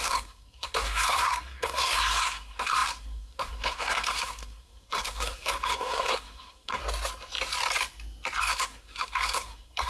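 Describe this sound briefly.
Metal spoon scraping and scooping through dry, flaky freezer frost on a tray, stroke after stroke in quick succession.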